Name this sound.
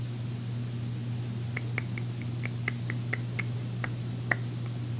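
phone touchscreen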